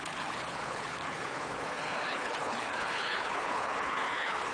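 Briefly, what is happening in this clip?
Canada geese honking.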